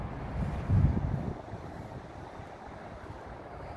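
Wind buffeting the microphone, with a stronger gust about a second in, over a steady low outdoor rumble.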